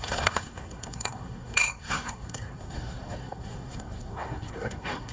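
A dog mouthing and dropping a stick: scattered short knocks and rustles, with a brief high tone about one and a half seconds in.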